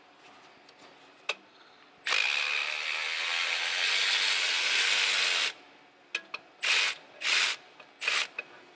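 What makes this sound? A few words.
ratchet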